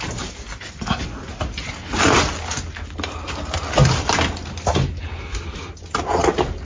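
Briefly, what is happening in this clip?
Irregular short scuffs, rustles and breaths of a person clambering through a narrow rock crevice, a few stronger ones scattered through.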